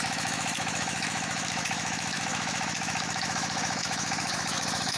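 Engine-driven sugarcane crusher running steadily, with a fast, even engine beat. Scattered sharp cracks come through as cane stalks are fed between the rollers.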